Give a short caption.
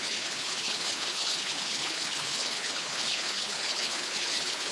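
Heavy rain pouring steadily in a thunderstorm, a dense even hiss.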